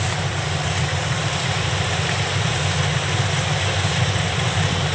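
Kubota rice combine harvesters, a DC105X and two DC70s, running steadily while harvesting, heard as an even low engine drone.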